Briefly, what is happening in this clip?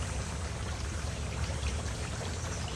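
Three-tier garden fountain running: water trickling and splashing steadily into its basins.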